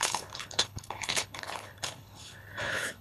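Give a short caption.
Packaging crinkling and rattling as a tiny charm is shaken and worked out of its small wrapper.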